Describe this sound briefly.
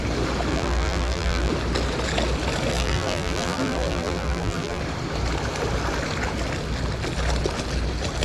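Wind noise on the microphone over a steady wash of water, with a few faint clicks.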